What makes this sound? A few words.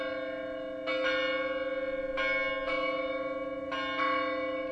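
church bell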